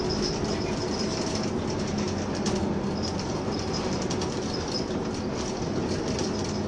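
Scania K230UB Omnilink bus under way, its rear-mounted nine-litre five-cylinder diesel running steadily, heard from inside the passenger saloon. Frequent light rattles and clicks from the bus's fittings and a steady high hiss run over the engine note.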